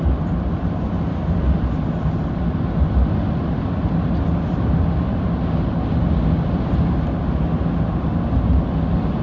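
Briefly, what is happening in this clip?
Car driving at highway speed, heard from inside the cabin.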